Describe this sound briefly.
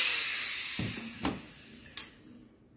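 Contra-angle dental handpiece with an inverted cone bur whining steadily as it cuts a cavity into a plastic typodont molar.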